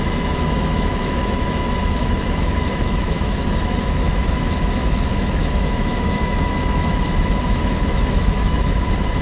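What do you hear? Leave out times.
Steady helicopter noise heard from aboard: a low rotor and engine rumble with a constant high whine, unchanging throughout.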